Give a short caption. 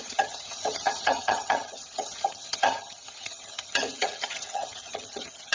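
Chopped ginger, garlic and green chilli sizzling in hot oil in a stainless steel pan on high heat, stirred with a spatula that clicks and scrapes against the metal. The steady hiss of frying runs under frequent spatula strokes.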